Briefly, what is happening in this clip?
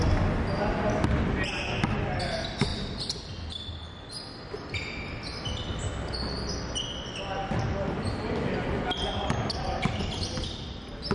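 Indoor basketball game in a gymnasium: sneakers squeaking sharply on the hardwood court, the ball bouncing, and players' voices calling out.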